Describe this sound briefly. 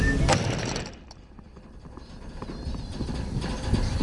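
Unclear voices over a low rumble.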